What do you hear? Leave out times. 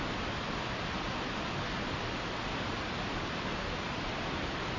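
Waterfall's rushing water, a steady, even hiss of falling and churning water that doesn't change.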